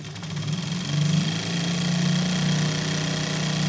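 Industrial sewing machine running steadily, sewing a line of long stitches with the stitch length set to its largest (5) for gathering fabric. It picks up speed and gets louder about a second in, then runs on at an even pace.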